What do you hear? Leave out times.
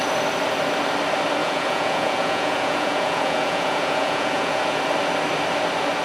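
Steady background noise of a machine shop: an even hiss with a faint mechanical hum.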